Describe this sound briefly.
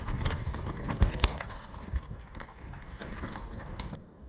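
Mountain bike riding fast down a dry dirt trail.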